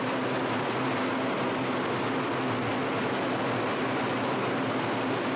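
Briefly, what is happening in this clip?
Bombardier R142 subway train rolling past the platform as it pulls out of the station: a loud, steady rumble of wheels on rail with a low motor hum, and a few brief high clicks.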